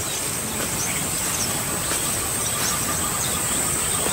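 Bush ambience: a steady high insect buzz over a low rumble, with a few faint bird chirps.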